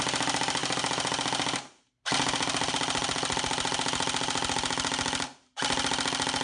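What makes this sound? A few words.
airsoft gun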